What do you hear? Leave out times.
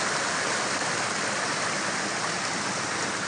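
Steady rush of flowing creek water.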